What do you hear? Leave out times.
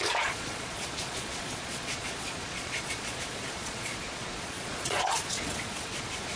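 Vintage Gillette safety razor scraping through lather and stubble in quick short strokes on a first pass with the grain.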